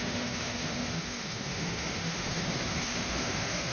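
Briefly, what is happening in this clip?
Brush-roller vegetable washing machine running, its spray nozzles showering water over sweet potatoes on the turning brushes: a steady, even rush of spraying water and machine noise.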